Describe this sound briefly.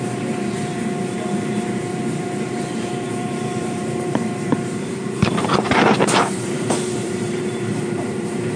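Automatic car wash tunnel machinery running.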